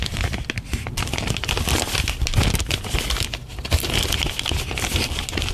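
Small clear plastic packet of powdered clothing dye crinkling as it is opened and handled, a dense run of irregular crackles and rustles.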